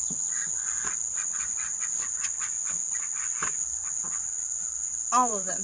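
Steady high-pitched chorus of insects singing without a break, with a few faint ticks scattered through it.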